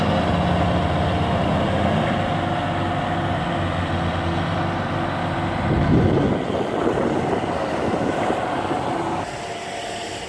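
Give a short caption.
Diesel engines of large John Deere farm tractors running hard under heavy load, in several clips cut together. The engine note changes abruptly at each cut.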